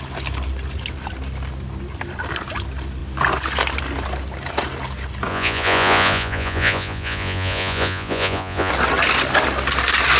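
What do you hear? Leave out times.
Shallow water sloshing and trickling as it is stirred by hand.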